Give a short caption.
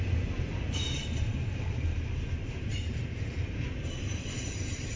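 Double-stack intermodal freight cars rolling past close by, a steady low rumble of steel wheels on rail.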